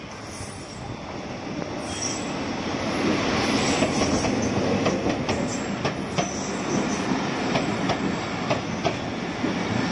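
Diesel-hauled Bangladesh Railway intercity passenger train approaching and passing close by, growing louder over the first few seconds. Its coaches then roll past with a steady rolling noise and irregular clicks of the wheels over the rail joints.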